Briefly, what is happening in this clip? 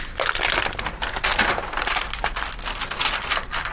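Diamond painting canvas and its clear plastic cover crinkling and crackling as hands press and smooth it flat, in irregular bursts of rustle.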